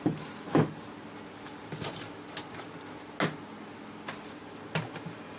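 A handful of separate knocks and clicks from parts being handled while the moped is worked on, about five in all, the loudest a little under a second in.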